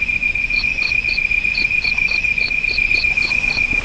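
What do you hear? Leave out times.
Crickets chirping faintly as night ambience.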